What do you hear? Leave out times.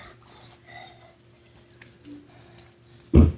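Scattered light knocks and patter over a faint steady hum.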